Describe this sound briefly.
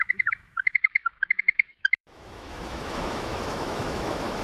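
A tree frog calling.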